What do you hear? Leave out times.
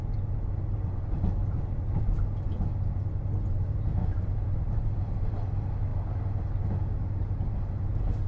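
KiHa 48 500-series diesel railcar under way, with its diesel engine droning steadily beneath the running rumble of wheels on rail.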